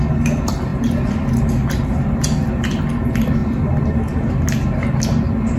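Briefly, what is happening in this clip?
Metal fork clinking and scraping on a plate between bites, with close-up chewing. A steady low hum runs underneath.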